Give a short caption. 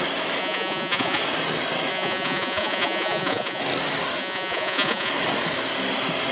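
Electric hand mixer running steadily at speed, its beaters whipping a foam in a glass bowl, with a constant high motor whine.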